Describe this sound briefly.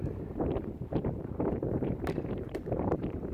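Wind buffeting the microphone.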